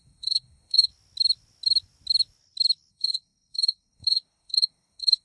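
A cricket chirping in an even rhythm, about two loud chirps a second, with a faint steady high trill between them.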